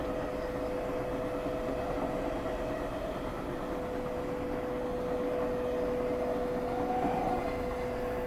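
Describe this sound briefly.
E231 series 1000 commuter train running, heard at the gangway plates between cars: steady running and rail noise with a constant tone from its unrenewed Hitachi IGBT-VVVF inverter.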